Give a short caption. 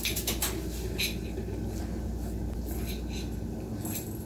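A puppy mouthing, dropping and licking a raw chicken foot on a tile floor: scattered light clicks and taps.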